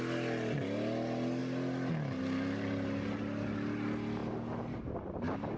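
Off-road vehicle's engine revving hard under acceleration. Its pitch climbs and drops back sharply twice, then holds steady and fades away near the end, where wind buffets the microphone.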